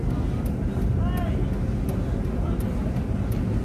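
Car interior noise: a steady low rumble of engine and tyres as the car rolls slowly, with a brief faint voice about a second in.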